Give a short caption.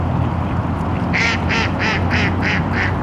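Mallard quacking.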